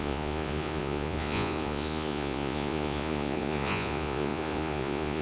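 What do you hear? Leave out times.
A steady mechanical drone with a strong low hum.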